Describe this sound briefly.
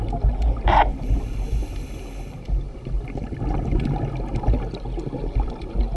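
Scuba diver's breathing heard underwater.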